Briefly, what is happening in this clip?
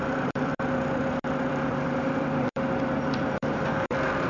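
Boat engine running steadily at an even speed, with the sound cutting out for an instant several times.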